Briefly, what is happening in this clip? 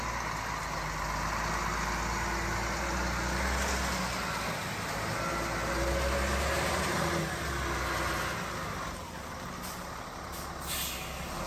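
2002 Volvo A25D articulated dump truck's six-cylinder diesel engine running as the truck drives and turns, the engine note rising and falling as it pulls away and slows.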